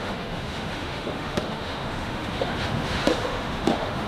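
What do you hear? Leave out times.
Tennis balls struck by rackets during a rally.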